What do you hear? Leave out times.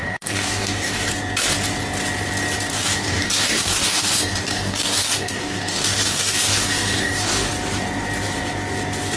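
A steady mechanical hum, like a fan or motor, runs throughout.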